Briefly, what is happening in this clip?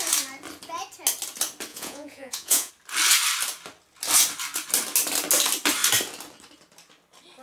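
Plastic Beyblade spinning tops launched with ripcord launchers, spinning and clashing against each other inside a plastic tub lid, with repeated rattling clatter and sharp clicks that come in several long runs.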